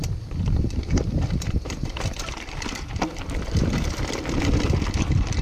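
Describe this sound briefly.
Mountain bike rolling downhill on a gravel and tarmac track, its tyres and frame giving scattered small clicks and rattles, under a heavy rumble of wind on the microphone.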